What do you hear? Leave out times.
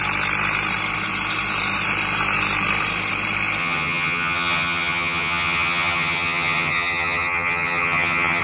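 Tractor diesel engines running as a Swaraj tractor drives up a dirt track.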